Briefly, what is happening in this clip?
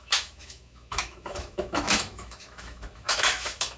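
Countertop blender run in short bursts on a thick frozen-fruit smoothie, between clicks and knocks of the jar and lid being handled.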